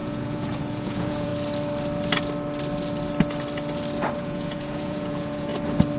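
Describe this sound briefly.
A steady low hum with a few faint clicks and knocks.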